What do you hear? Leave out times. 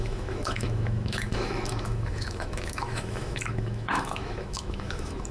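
Close-miked wet chewing and mouth smacking as a man eats oily mutton curry and rice with his fingers, with many small sticky clicks.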